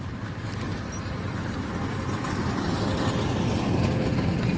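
Low engine rumble of a passing motor vehicle, growing steadily louder and peaking near the end.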